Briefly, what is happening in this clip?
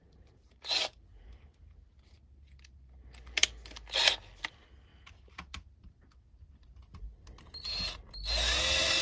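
Cordless drill drilling a small pilot hole into a hard plastic toy vehicle's body: a few handling knocks, a brief trigger blip.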